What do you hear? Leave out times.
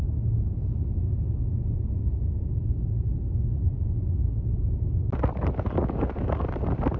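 Road noise inside a moving car, a steady low rumble.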